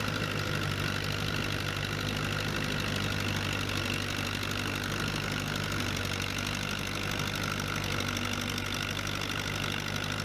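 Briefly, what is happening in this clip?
Allis-Chalmers farm tractor engine running steadily under load as the tractor pulls a weight-transfer sled at low speed.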